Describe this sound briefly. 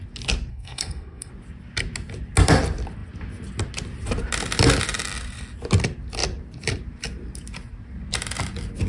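Irregular small clicks and taps of a precision screwdriver working the screws of a laptop's plastic-and-metal chassis while a rear vent bracket is unscrewed.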